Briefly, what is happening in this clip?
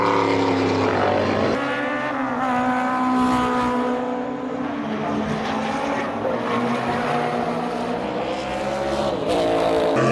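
Turbocharged Toyota 4T-GTE four-cylinder engine of an AAR Toyota Celica IMSA GTO race car, running hard through corners. Its pitch rises under acceleration and falls off, again and again, as it goes up and down the revs.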